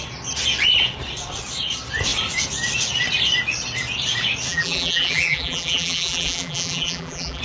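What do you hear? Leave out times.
Budgerigars chattering and chirping in rapid, overlapping calls.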